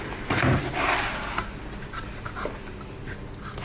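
Cardboard box lid being opened by hand: one sharp snap about half a second in as the tuck flap comes free, then a short rustle of cardboard sliding open.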